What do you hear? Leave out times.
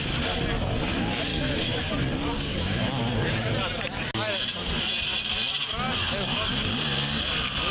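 Several enduro motorcycle engines revving hard and unevenly, their pitch repeatedly rising and falling as the bikes climb over a tyre obstacle, with spectators' voices mixed in.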